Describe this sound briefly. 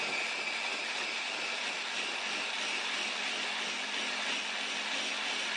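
Mitochiba CH100 electric chopper motor switching on and running at full speed, blending guava chunks and water into juice.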